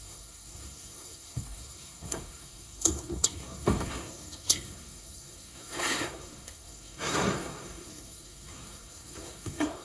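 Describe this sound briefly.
Kitchen utensils at work.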